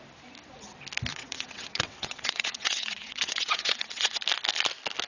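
Wrapper of a Sweet Shot basketball card pack crinkling and crackling as it is torn open by hand, a dense run of small crackles starting about a second in.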